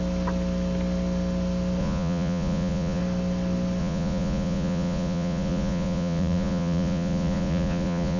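Steady electrical mains hum, an unchanging low drone with several overtones.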